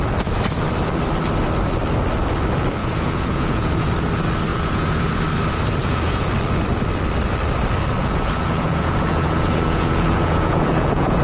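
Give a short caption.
Helicopter in flight, heard from its open-doored cabin: a loud, steady din of rotor and engine.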